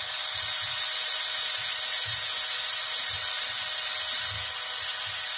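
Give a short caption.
Cordless drill-driver running steadily, driving a screw to tighten a toilet seat-cover bracket down onto the ceramic bowl.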